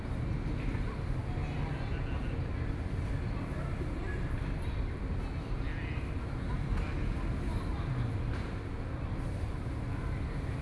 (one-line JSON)
{"title": "ShuangCheng Park, Taipei City - in the Park", "date": "2014-04-27 10:53:00", "description": "in the Park, Environmental Noise, A group of foreign workers in the park to celebrate the birthday\nSony PCM D50+ Soundman OKM II", "latitude": "25.07", "longitude": "121.52", "altitude": "11", "timezone": "Asia/Taipei"}